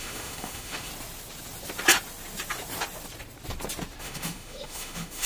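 Patterned wrapping paper and cardboard being handled and folded: irregular rustling and crinkling, with a sharp crackle about two seconds in and another near the end.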